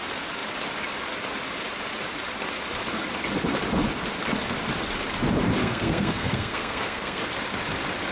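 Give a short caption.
Steady rain falling, an even hiss of drops.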